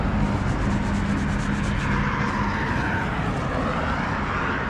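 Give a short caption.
Motorcycle riding at speed on an expressway.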